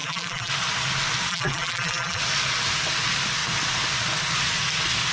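Sliced chayote sizzling in hot oil in a frying pan, a steady hiss, with a single light knock about a second in.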